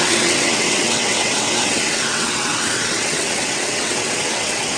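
Handheld hair dryer blowing a steady rush of air while drying a wet puppy's coat after its bath.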